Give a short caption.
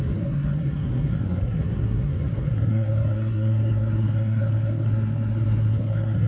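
Diesel engines of a motor yacht running steadily at cruising speed.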